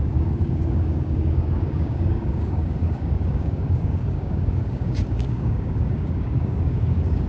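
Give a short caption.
Steady low rumble of road traffic and bus engines.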